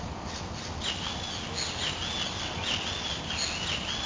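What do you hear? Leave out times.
A bird chirping.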